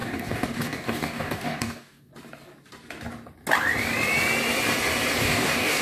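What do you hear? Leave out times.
Tefal Freeline electric hand mixer beating chocolate cake batter.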